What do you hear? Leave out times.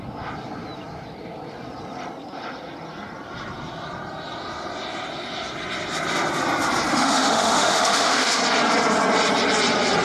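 Radio-controlled L-39 Albatros model jet flying overhead. Its engine whine swells and falls in pitch as it passes, fades while it is farther off.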